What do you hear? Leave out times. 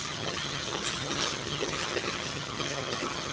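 Moving passenger train heard from an open carriage doorway: a steady loud rumble of wheels on rails, with clacks here and there as the wheels pass over rail joints.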